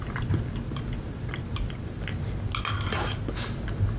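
A person chewing a mouthful of rabbit stew close to the microphone: soft, wet mouth clicks. A brief cluster of sharper clicks comes about three seconds in.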